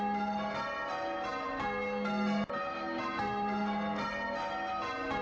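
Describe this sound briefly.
A ring of six church bells, tenor 9 cwt in A-flat, change ringing full circle, heard close up in the bell chamber. It is a continuous, evenly paced stream of loud strikes.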